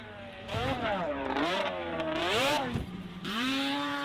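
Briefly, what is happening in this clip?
Snowmobile engine revving, its pitch rising and falling as the sled rides past.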